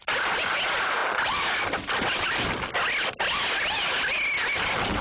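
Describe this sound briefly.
Traxxas Slash 4x4 RC truck's electric motor and drivetrain whining as it is driven over rough dirt, the pitch rising and falling with the throttle.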